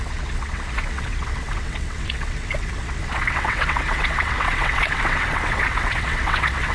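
A large pot of milk heating over an open hearth fire: a steady hiss dotted with many small pops and crackles, getting busier about three seconds in.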